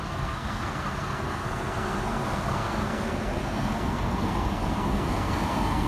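Steady road and engine noise of a car at highway speed, heard inside the cabin.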